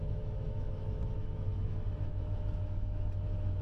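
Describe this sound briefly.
Apache self-propelled crop sprayer heard from inside its cab while driving on the road.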